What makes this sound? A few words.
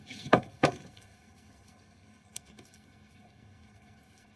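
control arm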